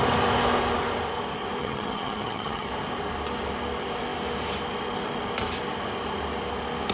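Steady hiss and low rumble of a stove flame turned up high under a pot of soup water heating toward the boil, with two faint clicks in the second half.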